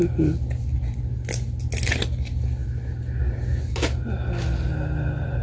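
Trading cards handled and shuffled by hand: a few short crisp slaps and rustles, the sharpest about one and a half seconds in, over a steady low hum.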